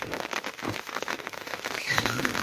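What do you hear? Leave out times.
Steady rain pattering on a surface, a dense crackling patter of many small drops.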